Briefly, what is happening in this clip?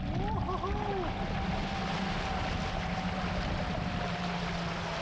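Electric kayak's brushless motor driven at full throttle, drawing about a kilowatt.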